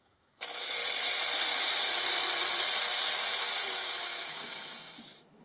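Cordless drill boring a hole into the wooden side panel of a cabinet: a steady whirring hiss that starts about half a second in and winds down near the end.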